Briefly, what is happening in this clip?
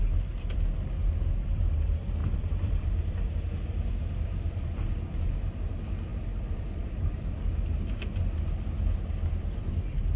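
Low rumble inside a Volkswagen Vento's cabin as it drives over a rough, patchy road.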